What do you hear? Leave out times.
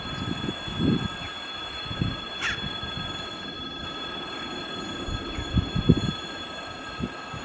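A set of coupled VL10U and VL11 electric locomotives running light past.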